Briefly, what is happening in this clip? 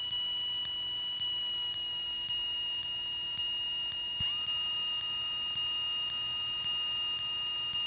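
Steady high-pitched electrical whine of several tones at once in a Cessna 152's headset intercom audio, typical of alternator whine.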